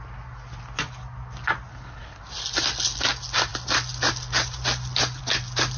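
Two sharp clicks as the pepper mill's cap comes off, then the hand-turned mill grinding black peppercorns in a run of short gritty strokes, about three a second.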